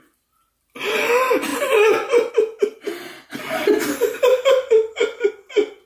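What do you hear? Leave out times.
Laughter: a short laugh, a brief pause.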